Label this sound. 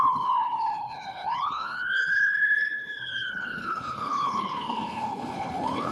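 fire engine siren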